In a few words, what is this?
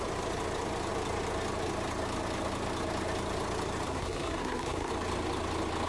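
truck engine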